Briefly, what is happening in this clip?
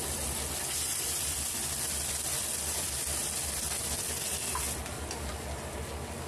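Food sizzling in hot oil in a frying pan: diced onion and sliced tomato frying.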